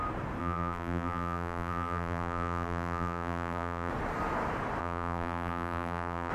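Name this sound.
reversing beeper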